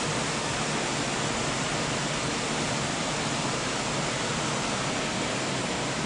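Steady engine-room background noise: an even rushing sound with a faint low hum beneath it and no distinct rhythm or knocks.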